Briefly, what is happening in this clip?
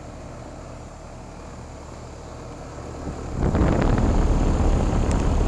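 Carrier central air-conditioner condensing unit running, with a steady low hum from its compressor and condenser fan.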